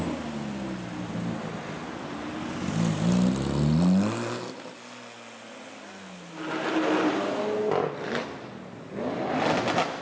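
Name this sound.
car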